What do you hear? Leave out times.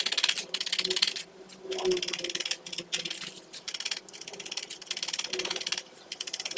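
Felting needle jabbing rapidly and repeatedly into wool over a foam pad.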